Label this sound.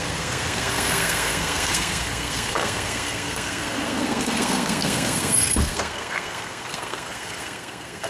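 car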